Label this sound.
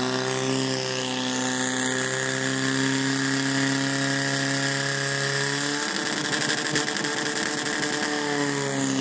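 fire pump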